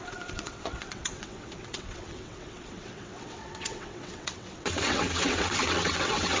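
A few light clicks of a spoon against a bowl and pot, with a bird calling faintly in the background; then, about five seconds in, melted palm sugar starts sizzling and bubbling in a steel pot as a ladle stirs it, which is louder.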